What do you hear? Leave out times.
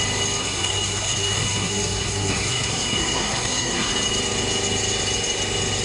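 Richpeace computerized quilting machine running, its sewing head stitching at speed with a steady, fast mechanical chatter and hum as the gantry carries it across the fabric.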